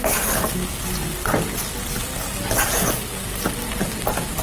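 Wooden spoon folding and pressing stiff brown ugali dough in a metal saucepan: faint scrapes and soft knocks against the pot, a few in a row, over a low sizzle of the pot on the heat.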